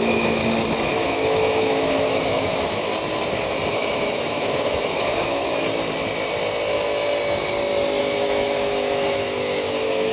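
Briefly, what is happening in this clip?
Hukan 2250 W abrasive cut-off saw running under load, its abrasive disc grinding steadily through a steel bar studded with screws in one long continuous cut. The motor's pitch wavers slightly as the disc bears on the metal.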